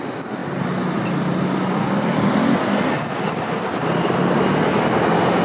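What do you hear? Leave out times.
Busy road traffic.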